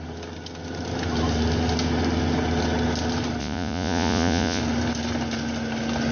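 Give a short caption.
New Holland D140 crawler dozer's diesel engine running under load as the dozer pushes over pine trees, its note sagging and recovering a few times. Wood cracks and snaps over the engine.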